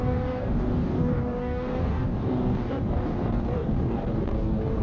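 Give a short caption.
Honda CBR1000RR sport bike's inline-four engine at highway speed, heard from the rider's seat under steady wind rush.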